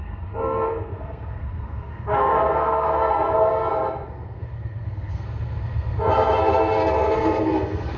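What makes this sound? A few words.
train horn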